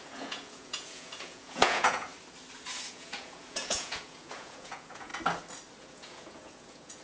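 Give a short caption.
Scattered clinks and knocks of kitchen objects being handled.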